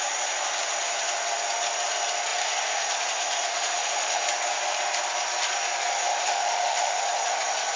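Lionel LionChief Plus O gauge model train running on three-rail track: a steady whir of motor and wheels, with faint clicks.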